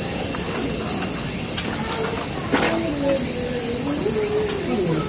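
Steady, high-pitched chorus of summer insects, with faint distant voices beneath it.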